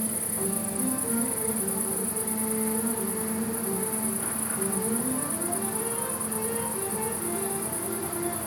SBG, Cami de Rocanegre - Casal Cultural, exterior
Dentro del Casal se celebra esta noche un espectáculo que también llega a escucharse afuera, mezclándose con el ambiente nocturno del campo y el tráfico distante en la carretera.